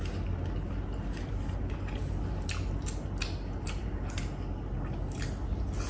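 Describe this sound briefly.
Short, scattered rustles of brown wrapping paper as fingers pick through a rice meal spread on it, with chewing, over a steady low hum.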